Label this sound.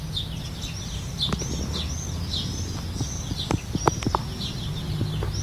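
bird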